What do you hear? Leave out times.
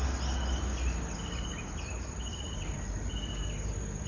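Outdoor ambience of a steady high-pitched insect drone, with roosters crowing and scattered bird chirps.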